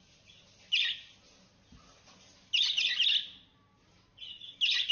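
Budgerigars chirping and warbling in three bursts of quick, high-pitched calls: a short one about a second in, a longer one near the middle, and another near the end.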